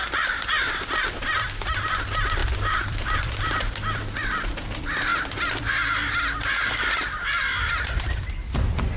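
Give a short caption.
A flock of crows cawing over and over, their harsh calls crowding one on another, over a low rumble.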